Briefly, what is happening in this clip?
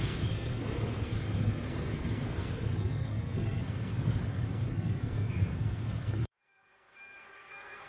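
Train running: a steady rumble of wheels on track.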